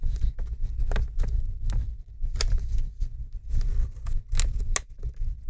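Plastic screen bezel of an Asus laptop being pried at its corner: irregular sharp clicks and scrapes of plastic, over low bumps of the laptop being handled.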